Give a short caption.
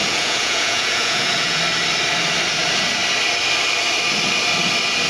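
CNC router spindle running at speed while its bit cuts shapes out of a wooden sheet: a steady high whine mixed with the hiss of the cut.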